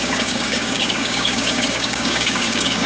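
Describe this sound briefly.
Steady running, trickling water of a saltwater reef aquarium's circulation, with a faint low hum underneath and one brief tick late on.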